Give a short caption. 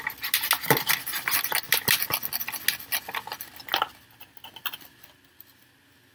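Clear plastic takeout container being handled.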